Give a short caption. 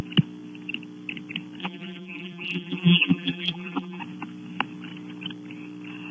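Barn owls moving in a wooden nest cavity.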